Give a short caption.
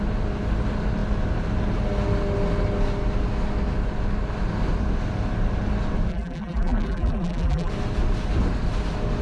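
City bus running through wet, flooded streets, heard from inside the driver's cab: steady drivetrain noise with a constant hum and tyres hissing through standing water.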